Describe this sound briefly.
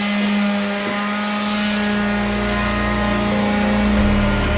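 A steady motor hum.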